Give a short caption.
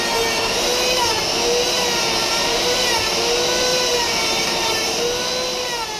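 Compact router cutting a scarf joint in plywood, with a shop vacuum running steadily on its dust hose.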